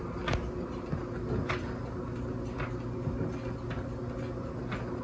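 Pioneer RT-1020L reel-to-reel tape deck playing back a blank stretch of tape. A very faint steady hum runs under soft, irregular ticks, about one every half second to a second.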